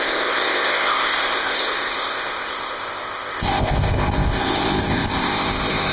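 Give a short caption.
Freight train hauled by an E186 electric locomotive passing.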